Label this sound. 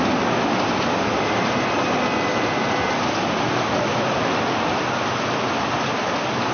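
subway train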